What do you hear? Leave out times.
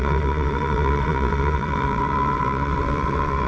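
Locost club racing car's engine running hard under acceleration, heard from the open cockpit.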